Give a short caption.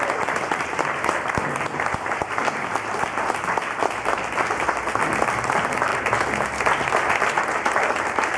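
Audience applauding: dense, steady clapping from a large group.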